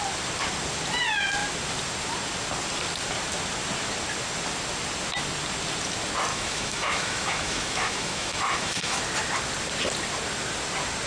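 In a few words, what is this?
dog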